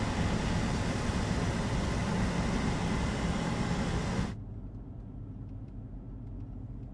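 Vehicle driving on the road: loud, even road and wind noise, which cuts off abruptly about four and a half seconds in to a quieter, steady low hum.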